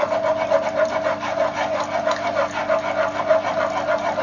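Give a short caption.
Metal spoon rubbing and pressing wet blended pulp through a fine-mesh metal sieve, a rapid, continuous scraping.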